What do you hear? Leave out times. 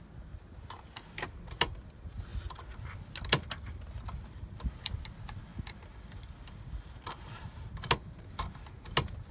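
Seat belt with an automatic locking retractor being pulled and let back by hand.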